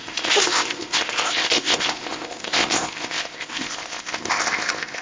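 Protective plastic film being peeled off a clear plastic panel, tearing away in a string of short, uneven rips.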